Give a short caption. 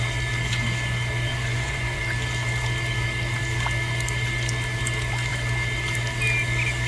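Small electric motor whirring steadily as it belt-drives the rollers of a miniature sugarcane juice press crushing a cane stalk, with a few faint ticks.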